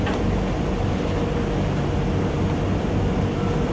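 Steady loud hum and rushing noise with a constant low tone, unchanging, and a faint click just after the start.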